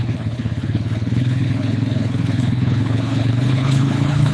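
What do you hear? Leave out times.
Side-by-side utility vehicle's engine running as it drives up slowly.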